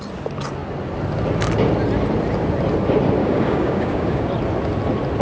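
Outdoor city ambience: a steady murmur of distant voices and traffic, growing louder about a second in.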